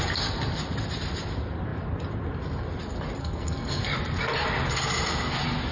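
Small dogs scampering on a hard floor: quick taps of paws and claws with light jingling, and a sharper knock about two-thirds of the way in.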